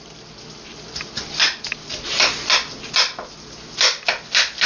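A spatula striking and scraping a stainless steel skillet as browning ground beef is chopped up and stirred. The sharp strikes begin about one and a half seconds in, irregular at first and coming faster near the end.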